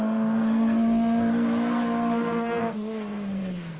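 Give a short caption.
Rally car engine pulling under load.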